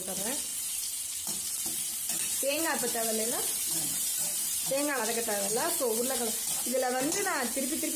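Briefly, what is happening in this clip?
Chopped vegetables sizzling in hot oil in a steel kadai while a perforated steel spatula stirs and scrapes around the pan.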